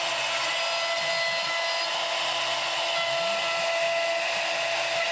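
CNC router spindle running with a steady whine as its bit makes the outside profile cut in a white plastic sheet.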